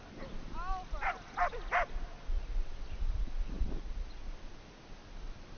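An Australian Shepherd barks several short, sharp times in the first two seconds, frustrated during agility handling. A loud low rumble follows for a few seconds.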